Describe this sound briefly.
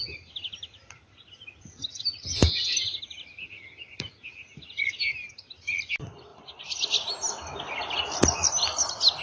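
Small songbirds chirping and trilling in a spring woodland, several birds overlapping in short high phrases.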